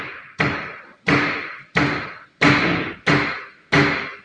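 Sharp knocks repeating evenly, about one and a half a second, each ringing out briefly, in time with table tennis backhand practice strokes made on a paddle training device.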